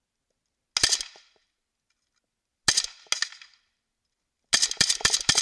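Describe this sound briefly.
Submachine gun and AK-pattern rifle fire: several short full-auto bursts.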